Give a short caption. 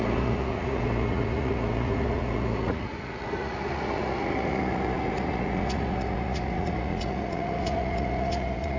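Kymco Agility 50 scooter's 50cc engine running under way.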